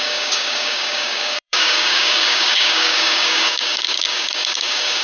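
Steady whir of room air noise, then a brief cutout about one and a half seconds in, then a run of sharp, light clicks in small clusters: glass beads on a display rack's metal rods clicking together as the rack is handled.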